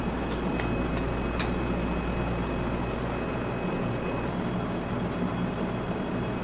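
Steady kitchen background hum and noise, with a few light clicks near the start as metal tongs place sliced steak on the pizza.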